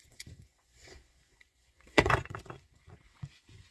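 Loose limestone blocks being set down and knocked against one another while a stone hearth is built up by hand. A few soft knocks and scrapes, with one loud stone-on-stone clack about two seconds in.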